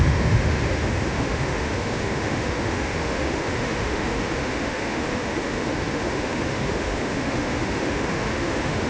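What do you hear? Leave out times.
Heavy rain pouring down in a steady, even hiss.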